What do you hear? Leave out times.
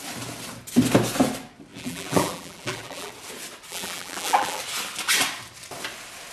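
Unboxing handling noise: a cardboard box opened and a contact grill drawn out of polystyrene packing, with plastic wrap crinkling and rustling and occasional knocks and clicks of the cardboard, foam and grill.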